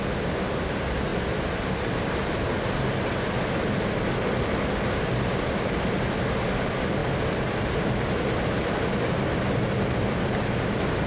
Soundscapes > Nature
RAINVege Summer Rain On Balcony GILLE GRAZ ReynoldsType4 Binaural 48-24
ambisonics, binaural, rain, spatial